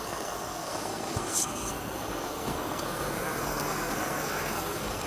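Toyota Hilux pickup's engine idling steadily, with one brief sharp click about one and a half seconds in.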